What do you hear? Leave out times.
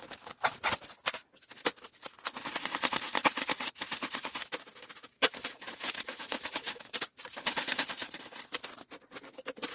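Korean won paper banknotes being handled and flipped through by hand, with crisp rustling and crackling of the notes and the binder's plastic pocket sleeves.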